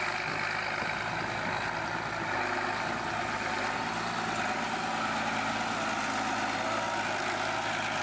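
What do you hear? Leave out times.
New Holland 7840 tractor's diesel engine running steadily under load while pulling an 18-disc harrow through dry soil.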